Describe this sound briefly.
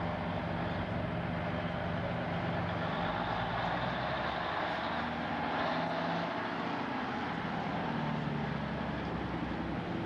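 Lorry engines running: a steady engine drone with a low rumble.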